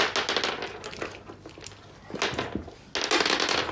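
Crinkling and crackling of an Easter candy wrapper being handled, in three bouts: one at the start, a short one about two and a half seconds in, and a longer one near the end.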